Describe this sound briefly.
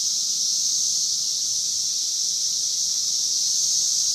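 A chorus of 17-year periodical cicadas (Magicicada): a dense, steady, high-pitched drone of many males calling at once, without pauses.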